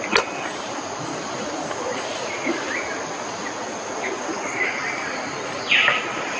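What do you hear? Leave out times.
Forest ambience: a steady high insect drone.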